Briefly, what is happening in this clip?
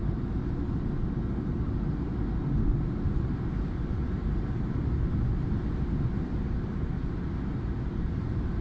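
Steady low rumble of a car cruising on a motorway, heard from inside the cabin: road and engine noise at an even level.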